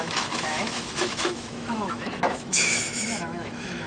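Plastic bag rustling and a few light knocks of handling under low voices, with a short steady hiss about three seconds in.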